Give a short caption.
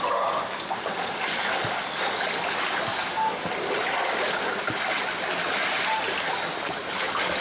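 Water splashing and sloshing as a polar bear wrestles a floating blue plastic tank in a pool, mouthing and shoving it, with a few sharp knocks now and then.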